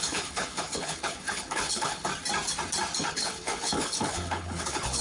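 Wire whisk beating a whole egg in a stainless steel bowl, its wires clinking quickly and evenly against the metal, about five or six strokes a second.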